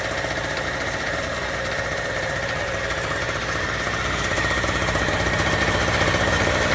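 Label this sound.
generator engine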